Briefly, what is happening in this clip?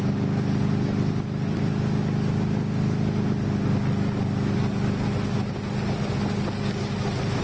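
Tow boat's engine running steadily at speed, with the rush of water and wind noise on the microphone.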